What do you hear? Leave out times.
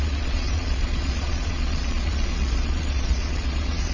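Heavy diesel machinery running steadily, with an even low rumble that does not change.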